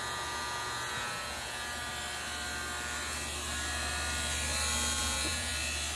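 Steady electrical buzz from the contactor in an Armstrong Air central air conditioner's outdoor condensing unit, a sign that the contactor is faulty and needs replacing. The buzz grows a little louder around three and a half to five and a half seconds in.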